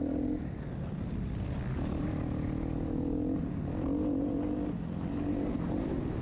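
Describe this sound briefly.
Motocross dirt bike engine heard from on board, revving up hard and dropping off again and again as the rider accelerates out of turns and backs off. There is a steady rush underneath.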